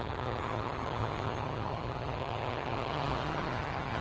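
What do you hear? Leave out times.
Car driving at low speed through a town.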